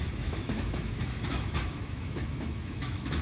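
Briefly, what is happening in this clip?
A departing freight train's container wagons roll past, a steady rumble with the wheels clacking over rail joints.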